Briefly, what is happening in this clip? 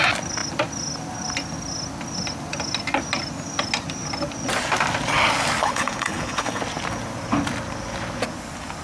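Insects chirping in a high, evenly pulsing pattern.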